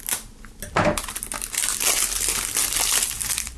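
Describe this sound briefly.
Plastic shrink-wrap film crinkling as it is slit and peeled off a CD jewel case.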